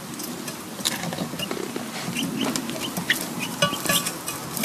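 Young chickens calling faintly with several short, high peeps, among light clicks, tapping and scuffling.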